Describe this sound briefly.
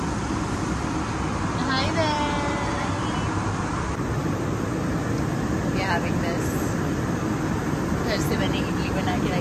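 Steady airliner cabin noise in flight, a constant low rush of engine and airflow, with faint voices in the background.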